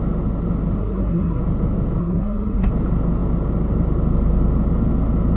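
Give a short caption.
Steady hum of a stationary car idling, heard from inside the cabin.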